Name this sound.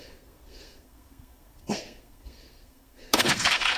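gunshot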